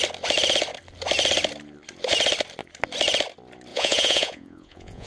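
Airsoft rifle firing short full-auto bursts, about six in quick succession, each lasting about half a second.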